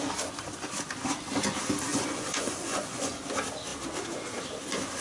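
Hands working inside a tractor tyre casing: rubber scuffing and rustling, with a few sharp knocks.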